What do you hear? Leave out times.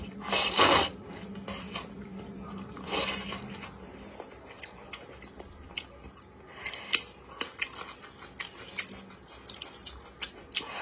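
A person slurping spicy wide noodles in sauce at close range, with chewing and wet mouth sounds between.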